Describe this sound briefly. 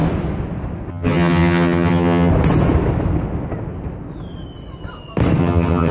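Fireworks display: aerial shells bursting with sharp bangs.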